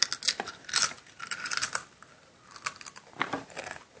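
Plastic chip bag crinkling and crackling as it is handled, in about five short bursts.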